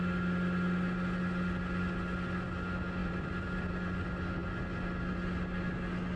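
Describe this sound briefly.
Nissan 8 hp two-stroke outboard running at a steady pitch at full throttle, the boat on plane during a top-speed run.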